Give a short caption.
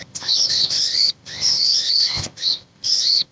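Sogon and kolibri ninja sunbirds calling agitatedly: rapid bursts of sharp, high chirps and short rising-and-falling twitters, broken by brief pauses, a lure call meant to draw in other birds.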